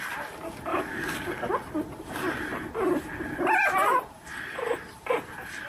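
Three-week-old Havanese puppies whimpering and squeaking as they wrestle: a string of short, faint cries, the loudest one about three and a half seconds in.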